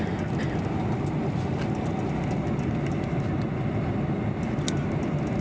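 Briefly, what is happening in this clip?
Steady cabin noise of a Boeing 747-400 in cruise: the even rumble and rush of engines and airflow heard from a passenger seat.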